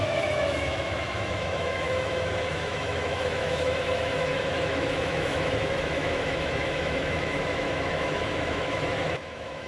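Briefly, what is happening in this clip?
Wheel assembly running on a dynamometer, its motor driving it through the transmission with the tyre rolling on a steel drum.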